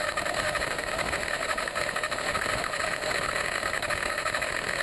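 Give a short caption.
A truck engine idling steadily, heard close up from inside the engine bay.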